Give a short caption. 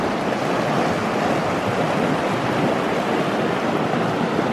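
Shallow mountain river rushing over a stony gravel bed: a steady, even rush of water.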